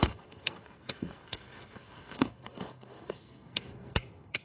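About eight sharp knocks at uneven intervals, the loudest about two and a half seconds in.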